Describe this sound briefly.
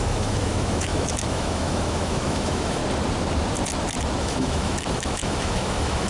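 Eastern chipmunk gnawing a crunchy Bits & Bites snack stick.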